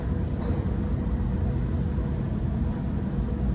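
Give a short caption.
Interior cabin noise of a Waratah double-deck electric train running along the line: a steady low rumble of wheels on track with a thin steady hum over it.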